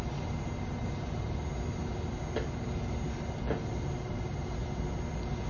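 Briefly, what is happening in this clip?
Metra Electric bilevel electric train standing at the platform, its onboard equipment humming and rumbling steadily.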